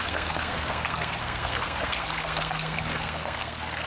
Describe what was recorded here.
Standing in streams, Aircraft hovered past, Sony PCM D50